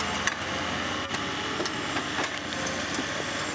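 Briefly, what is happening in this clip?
Ponsse Buffalo forwarder's diesel engine running steadily as the loaded machine drives over a forest track.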